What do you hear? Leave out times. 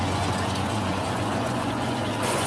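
1941 Willys drag car's engine idling steadily with a deep, low note.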